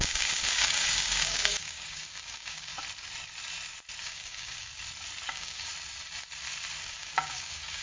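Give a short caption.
Rava-coated ladyfish (muddoshi) pieces sizzling as they fry in hot oil in a shallow pan. The frying gets louder in steps as more pieces go in, with a few light clicks of a utensil against the pan.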